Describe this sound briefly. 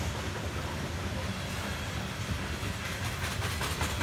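Coal train's hopper cars rolling past on the rails: a loud, steady rumble with the wheels clacking over rail joints.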